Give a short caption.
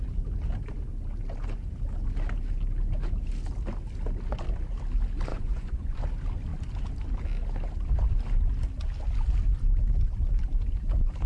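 Strong wind rumbling and buffeting on the microphone in gusts, over choppy water slapping against the boat.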